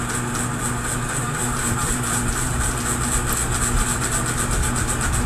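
Steady machine hum with a low drone that does not change, like a motor running at idle.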